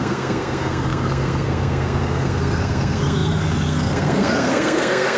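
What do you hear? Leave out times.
Two Jeep Cherokee SUV engines launching side by side in a drag race.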